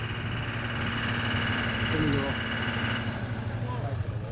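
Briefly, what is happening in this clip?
A vehicle engine idling steadily.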